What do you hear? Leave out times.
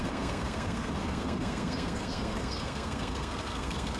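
British Rail Class 101 two-car diesel multiple unit approaching and passing close by at low speed.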